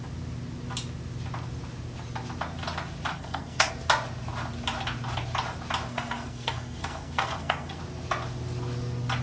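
Irregular metallic clicks and clinks of hand tools and bolts as a small engine is bolted down to its mounting plate, with two sharper knocks about three and a half seconds in, over a steady low hum.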